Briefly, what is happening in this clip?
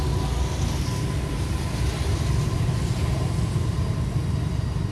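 Steady low outdoor rumble.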